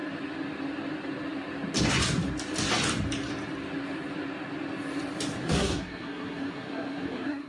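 A cat jumping up into a lifted drop-ceiling tile: a few sharp thumps and knocks as it lands and scrambles against the tile, over a steady low hum.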